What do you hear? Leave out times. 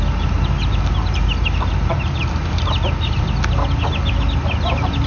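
A flock of young chickens peeping constantly in short high chirps, with a louder single call now and then, over a steady low rumble.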